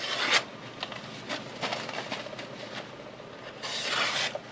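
Chinese chef's knife blade slicing through paper in a sharpness test: a short rasping swish right at the start as it cuts a sheet of paper, faint rustles and ticks, then a second swish about four seconds in as it cuts through a paper towel.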